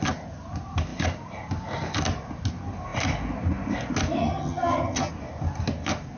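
Blue fluffy slime being pressed and folded by hand, giving soft clicks about once a second as air pockets in it pop.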